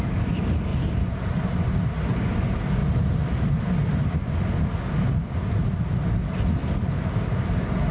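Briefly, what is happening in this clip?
Strong wind gusting across an outdoor camera microphone, with a buffeting low rumble over a steady rushing background.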